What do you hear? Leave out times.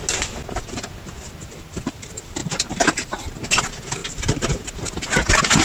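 Graphics card packaging being handled by hand.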